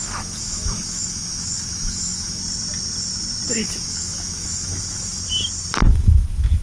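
Steady high-pitched chorus of night insects. About five and a half seconds in, a sharp knock followed by a few low bumps.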